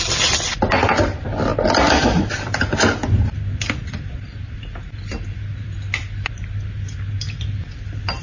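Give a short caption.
Steak searing in a steel pan: a loud, steady sizzle of fat frying.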